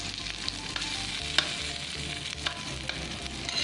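Garlic and diced pork sizzling in rendered pork fat in a wok, with a metal spatula scraping and clacking against the pan as it is stirred. One clack about one and a half seconds in is louder than the rest.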